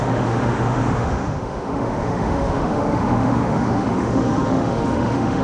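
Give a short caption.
Steady wind and road rumble from riding an electric bike along a street, with cars swelling past a few times.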